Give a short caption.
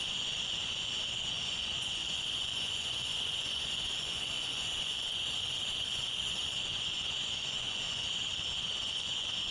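A steady, high-pitched chorus of forest insects that runs without a break.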